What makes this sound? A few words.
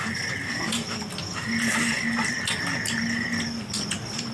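insects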